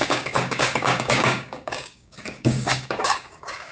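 Tarot cards being shuffled by hand: a quick run of papery clicks for about a second and a half, then a few scattered clicks and flicks.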